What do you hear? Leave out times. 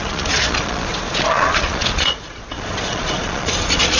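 Metal spatulas scraping and clicking against the metal cooking grate of a Weber charcoal kettle grill as two meatloaves are turned, over a steady low hum. The sound is broken by several sudden short drop-outs.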